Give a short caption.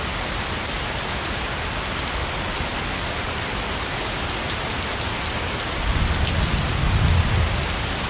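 Steady rain falling on water and foliage, an even hiss with scattered sharp drop ticks.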